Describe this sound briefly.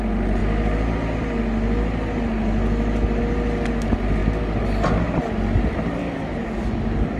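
Backhoe's diesel engine running under load, its pitch dipping and rising as the hydraulics work.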